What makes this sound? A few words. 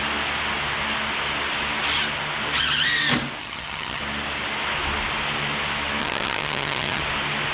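cordless drill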